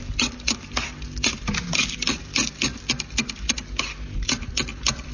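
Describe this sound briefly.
Freezer frost crunching crisply.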